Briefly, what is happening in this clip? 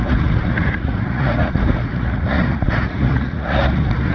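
A kayak running fast, rippling river water: loud rushing water with wind buffeting the microphone, mixed with paddle strokes.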